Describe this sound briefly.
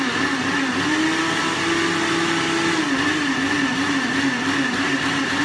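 Countertop electric blender running, blending cut potato and aloe vera gel without added water.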